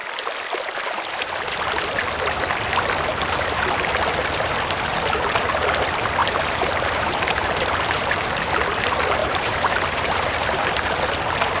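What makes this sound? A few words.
running water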